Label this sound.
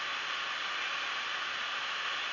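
room tone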